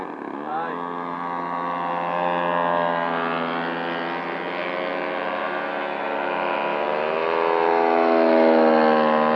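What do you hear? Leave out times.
Engine of a radio-controlled scale Fokker model aircraft in flight: a steady pitched drone that grows steadily louder as the model comes in on a low pass.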